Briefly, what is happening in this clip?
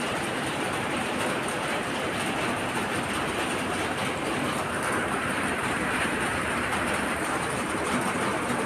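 Muddy floodwater rushing over a road in heavy rain: a steady, loud, unbroken rush of water.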